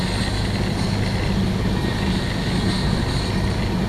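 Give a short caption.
Union Pacific mixed freight train cars (covered hoppers, a tank car, a boxcar) rolling past at cruising speed: a steady rumble of wheels on rail, heard from inside a car through its back window.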